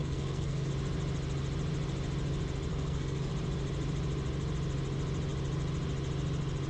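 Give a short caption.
Helicopter in flight: a steady, unbroken drone of engine and rotor with a strong low hum and a hiss over it.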